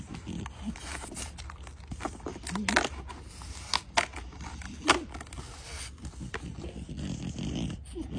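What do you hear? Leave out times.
French bulldog sniffing and breathing noisily, nose to the calendar, with several sharp clicks as the cardboard doors of a dog advent calendar are pushed open.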